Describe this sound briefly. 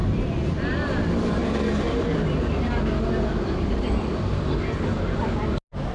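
City street ambience: passersby talking over a steady low rumble of traffic.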